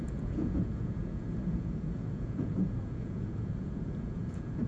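Steady low rumble of an electric commuter train running along the track, heard from inside the passenger car.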